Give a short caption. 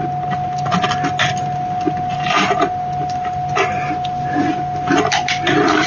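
Young kitten eating moist crumbled food off a cardboard flap: faint, irregular licking and chewing clicks, over a faint steady hum.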